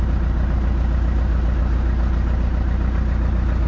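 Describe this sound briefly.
Engine aboard a fishing boat running steadily at an even, low idle-like hum.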